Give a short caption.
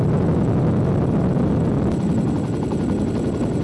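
Boeing CH-47 Chinook tandem-rotor helicopter running, with heavy rotor noise.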